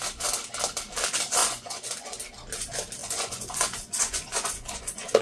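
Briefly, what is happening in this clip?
Dog eating dry kibble from a stainless steel bowl: irregular crunching and clicking throughout.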